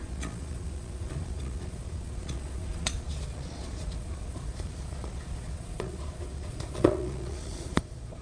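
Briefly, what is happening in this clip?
Rubber mallet tapping snap-on windlace onto the edge of a steel bucket-seat frame.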